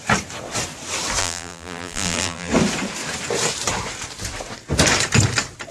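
Irregular knocks and thumps of a handheld camera being carried and jostled, with one loud bang about one and a half seconds in and a cluster of knocks near the end.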